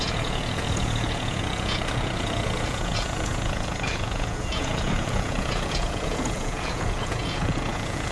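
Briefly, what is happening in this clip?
Small motor of a miniature DIY tractor's drilling rig running steadily while the drill bit bores into sand, with scattered faint clicks.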